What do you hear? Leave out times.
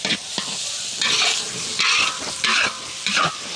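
Ground garlic sizzling in hot oil in a large wok, with a metal spatula scraping and clinking against the pan as it is stirred.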